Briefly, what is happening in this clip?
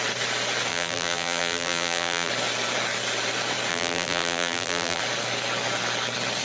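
Stick-welding arc crackling and hissing steadily as a Hobart 3/32-inch cutting and chamfering electrode is run at 160 amps on 3/8-inch steel plate.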